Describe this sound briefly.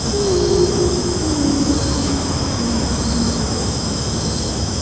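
Crickets and other night insects chirring steadily.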